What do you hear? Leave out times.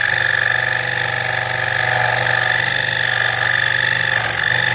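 Scroll saw running, its blade cutting through a double-stacked wooden blank, with a steady low hum.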